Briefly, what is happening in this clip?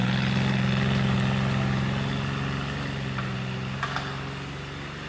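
Toyota 4Runner's engine revving hard while the truck pushes through deep snow, its pitch rising and falling with the throttle.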